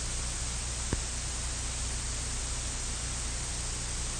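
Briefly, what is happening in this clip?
Steady hiss with a low electrical hum underneath: the noise floor of an old videotape recording over silent title cards.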